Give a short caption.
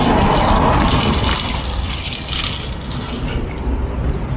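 Street traffic: a vehicle passing on the road.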